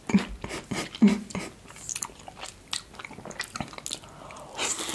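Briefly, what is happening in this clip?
Close-miked chewing and biting of large steamed meat dumplings (manti): wet mouth sounds and frequent short smacks.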